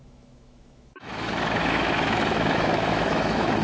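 A helicopter running, heard as a steady loud noise that cuts in abruptly about a second in.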